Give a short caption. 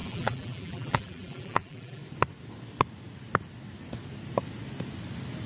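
A stone pounding the top of a wooden stake, driving it into packed earth.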